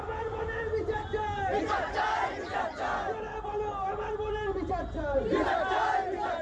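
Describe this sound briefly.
A crowd of protesters shouting slogans in Bengali together, many voices drawn out in long, loud calls.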